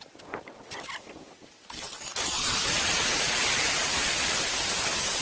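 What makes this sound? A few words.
core drill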